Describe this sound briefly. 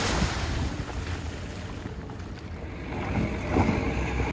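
Tata Nexon SUV driving through deep muddy water, its wheels throwing up splashing, rushing water over a low engine hum, with wind on the microphone.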